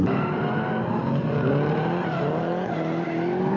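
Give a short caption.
Nissan S-chassis drift cars running in tandem, their engines revving up and down again and again as they slide, with tyre squeal.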